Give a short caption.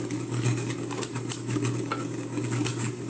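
Electric tilt-head stand mixer running steadily, its motor humming as the beater mixes sugar-cookie dough while flour is added.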